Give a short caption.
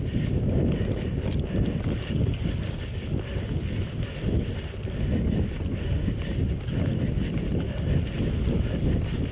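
A mountain bike rattling over a rough, bumpy trail, with wind buffeting the rider's camera microphone as a steady low rumble, and a handful of sharp knocks from the bike hitting bumps.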